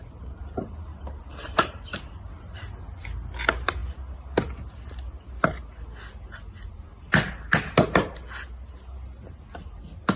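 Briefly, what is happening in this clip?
Bricklaying work on concrete kerbs.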